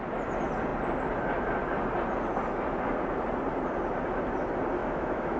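SU46 diesel locomotive's four-stroke W2112SSF engine working hard at full throttle, hauling a heavy train up a grade. The sound fades in within the first half-second, then runs steady.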